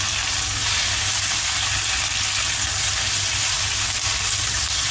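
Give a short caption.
Beef meatballs sizzling steadily as they fry in a nonstick wok, with scattered crackles and pops. A spatula stirs and turns them in the pan.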